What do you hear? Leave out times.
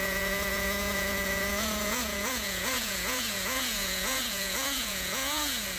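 Nitro glow engine of a Kyosho Inferno Neo ST 3.0 RTR truggy idling steadily.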